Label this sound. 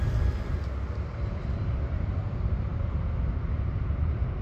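RC boat motor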